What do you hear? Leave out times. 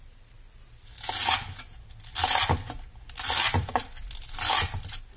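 A chef's knife chopping on a wooden cutting board.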